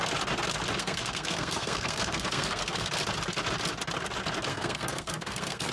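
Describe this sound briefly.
Hail and wind on open ground.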